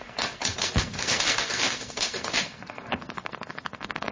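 Automatic gunfire in rapid bursts, loudest over the first two and a half seconds, then a fainter, quicker rattle.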